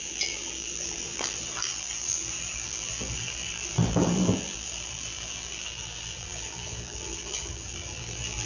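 Kitchen handling sounds as olive oil is drizzled from a bottle over zucchini slices in a metal baking pan: a few light clicks, then a short clatter of knocks about three and a half seconds in, over a steady hiss.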